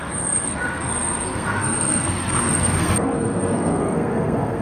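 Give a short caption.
Street ambience.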